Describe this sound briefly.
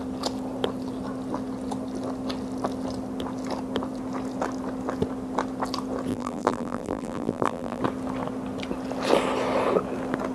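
Close-up eating sounds.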